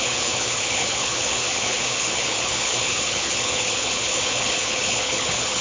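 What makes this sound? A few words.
blender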